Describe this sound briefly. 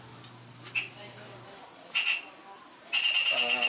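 Night insects, crickets, chirping steadily at a high pitch.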